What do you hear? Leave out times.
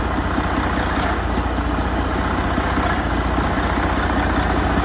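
2013 Detroit Diesel DD13 12.8-litre inline-six diesel engine running steadily at idle on a test stand.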